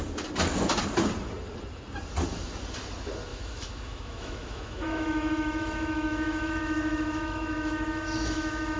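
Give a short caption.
Passenger train rumbling, heard from inside the carriage.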